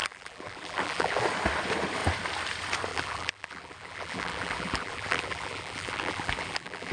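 Rain pattering steadily on the water's surface, mixed with the splashing of a swimmer's front-crawl strokes.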